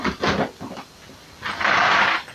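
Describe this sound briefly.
A sack of dry dog feed being handled: irregular rustling and clattering.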